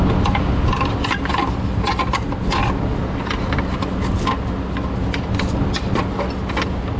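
Thin sheet-metal exhaust manifold heat shield clinking and rattling against the manifold as it is fitted into place by hand, with a cluster of sharp metallic taps in the first few seconds and scattered clinks after. A steady low hum runs underneath.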